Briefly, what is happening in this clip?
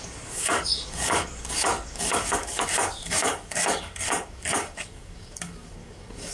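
Chef's knife slicing an onion on a bamboo cutting board.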